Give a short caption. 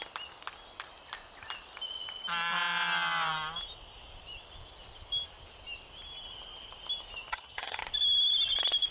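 Laysan albatross pair in courtship dance.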